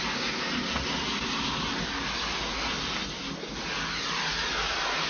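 Water spraying from a hose nozzle with a shampoo-dispensing attachment onto a dog's wet curly coat and the shower floor: a steady hiss that dips briefly a little past halfway.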